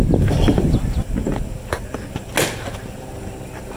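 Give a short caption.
Electropneumatic paintball marker (Warped Sportz Dark Angel LCD) firing single shots, each a sharp crack.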